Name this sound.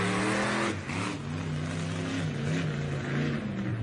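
vehicle engine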